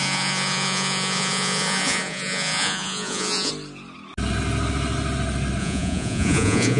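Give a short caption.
A pickup's engine runs loudly.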